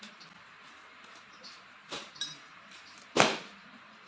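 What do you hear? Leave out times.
Light clicks and scrapes of a screwdriver working on a mounting board.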